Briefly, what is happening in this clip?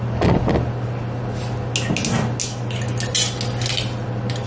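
Wire whisk beating a thick sugar, butter and egg mixture in a stainless steel mixing bowl, the wires clicking and scraping against the metal.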